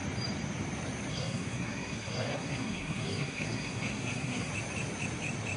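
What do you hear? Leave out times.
Crickets chirping faintly at night over a low hiss.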